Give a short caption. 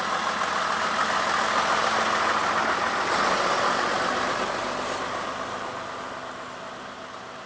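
Diesel engines of vintage double-decker buses. First a bus engine runs and pulls away with its note stepping up and down.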